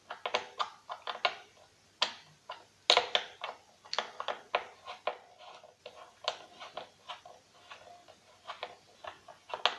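Irregular light clicks and taps of a hand tool working at the rubber feet screwed into the wooden base of an old Sony record deck.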